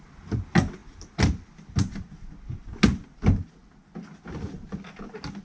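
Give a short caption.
Black plastic boot trim panel of a VW Polo being pulled free: an irregular string of sharp clicks and knocks as its retaining clips pop out of their holes and the plastic knocks against the car body.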